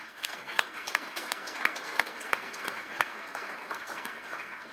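Audience applauding at the end of a talk, many hands clapping at once, dying away near the end.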